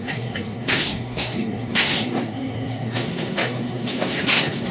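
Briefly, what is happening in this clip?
Scattered light clicks and knocks at irregular intervals, the sound of tools and metal parts being handled at a workbench, over a faint steady high-pitched whine.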